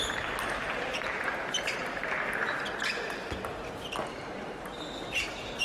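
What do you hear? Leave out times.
Table tennis rally: the celluloid ball clicks sharply and irregularly off the bats and table, with short high squeaks from the players' shoes over a steady hum of the crowd in a large hall.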